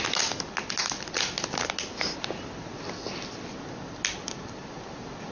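Foil wrapper of a trading-card booster pack crinkling in the hands as it is opened: a quick run of faint crackles over the first two and a half seconds, then two lone crackles a little past four seconds.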